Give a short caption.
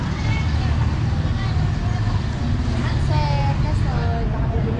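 Street ambience: a steady low rumble of a motor vehicle engine running close by.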